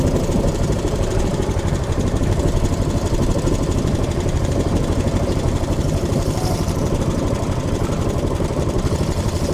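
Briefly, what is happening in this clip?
A small wooden fishing boat's engine running steadily at an even pitch.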